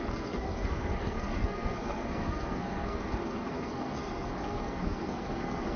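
Steady trickle of running water in an aquarium, as from the tank's filter.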